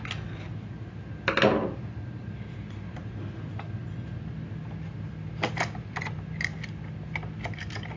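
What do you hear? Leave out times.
A screwdriver working the screws of the sheet-metal plate inside an HP EliteOne 800 G1 all-in-one PC: irregular small metallic clicks and taps.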